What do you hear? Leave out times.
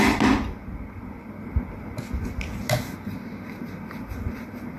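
A nearly empty bottle of yellow paint being shaken and knocked hard to get the paint out.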